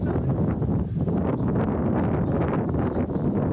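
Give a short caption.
Wind buffeting a phone's microphone.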